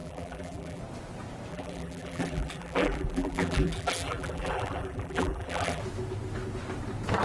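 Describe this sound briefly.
A front door with a keypad lever lock being handled and swung open: a series of sharp clicks and knocks from the latch, handle and door.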